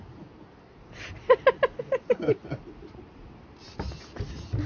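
A man laughing: a quick run of about eight short, high "ha" sounds around one and a half seconds in, followed by a few soft knocks near the end.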